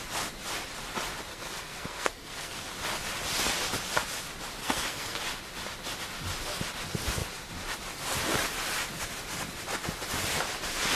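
Necktie and shirt fabric rustling as the tie is knotted: soft swishes of cloth sliding over cloth, with the loudest pulls around the middle and near the end, and a few small clicks.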